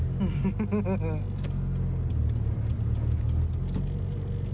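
Mitsubishi Lancer being driven, heard from inside the cabin: a steady low drone of engine and road noise.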